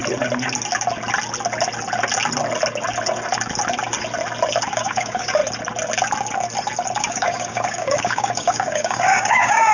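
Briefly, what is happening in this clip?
Water running and splashing steadily into the aquaponics fish tank. Wavering animal calls sound in the background throughout.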